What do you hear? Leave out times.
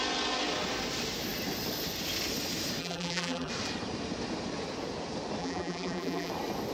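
Union Pacific diesel locomotives approaching and passing at speed, blowing their multi-chime air horn in three blasts.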